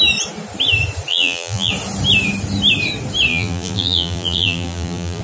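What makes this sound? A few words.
blowing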